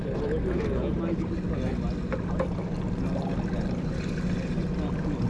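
A fishing boat's engine running steadily at idle, a low even hum, with faint voices of people on deck behind it.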